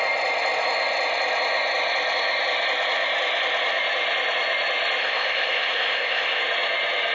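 MTH Proto-Sound system in an HO-scale SD70ACe model locomotive playing a steady diesel engine running sound through its small speaker, thin and hissy, as the model moves along the track.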